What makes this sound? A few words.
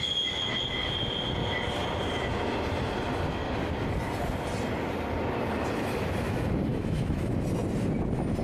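freight train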